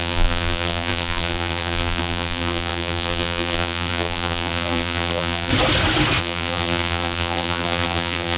Trehörningsjö, under vattenkvarnen - Under the watermill
Under the old water mill house, just before the water stream is opened. Recording made during soundwalk on World Listening Day, 18th july 2010.
Sweden